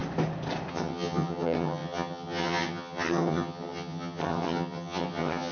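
Cardboard box being opened by hand: flaps pulled up and bent back, with irregular scraping and rustling of cardboard. The loudest scrape comes about three seconds in.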